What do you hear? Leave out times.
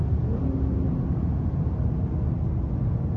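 Car engine pulling hard at high speed, heard from inside the cabin over heavy wind and road noise: its pitch climbs slowly.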